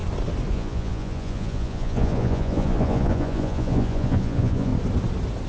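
A roll of thunder swelling about one and a half seconds in and fading near the end, over steady rain and a deep, even brown-noise hiss.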